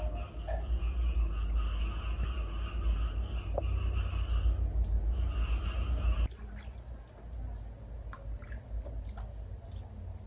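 Handheld shower head spraying water in a steady hiss onto a baby monkey and a tiled floor, cutting off suddenly about six and a half seconds in. After that, soft drips and small splashes of water in a plastic bathing basin.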